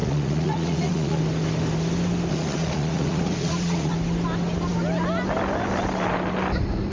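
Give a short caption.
The towing motorboat's engine drones steadily, its pitch shifting slightly up and down a few times, over the rush of water and wind on the microphone.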